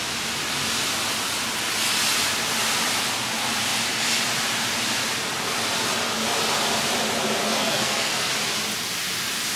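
1967 Chevy Camaro's engine idling steadily, heard as an even rushing hiss with a low hum beneath it.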